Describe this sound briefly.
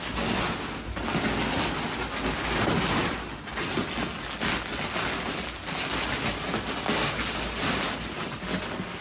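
Plastic wrapping and cardboard rustling and crackling as a compressed, roll-packed mattress is pulled from its carton and unwrapped.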